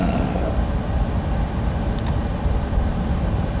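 Steady low background rumble, with one faint short click about two seconds in.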